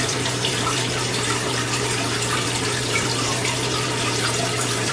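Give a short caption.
Aquarium water circulation running: a steady trickling, bubbling wash of water over a constant low hum from the pump.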